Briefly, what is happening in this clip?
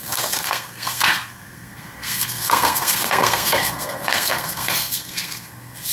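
A sheet of black paper being folded by hand: rustling and crackling as it is handled, with sharp crisp strokes as fingers press and run along the creases, in spells with quieter pauses between.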